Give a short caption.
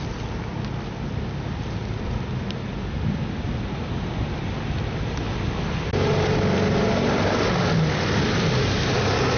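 Pickup truck driving through standing floodwater.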